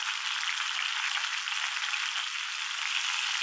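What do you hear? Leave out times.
Hot oil sizzling steadily as a whole masala-coated fish shallow-fries in a nonstick pan.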